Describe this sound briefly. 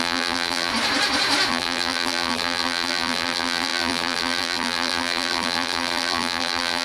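1964 Volkswagen Beetle's air-cooled 1500cc flat-four engine turning over steadily on a cold start, with fuel still being drawn up to the carburettor after its float bowl was primed by hand.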